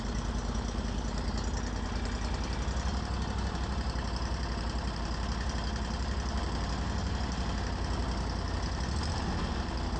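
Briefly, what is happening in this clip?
Off-road buggy engine running steadily at idle, heard close up from the roll cage.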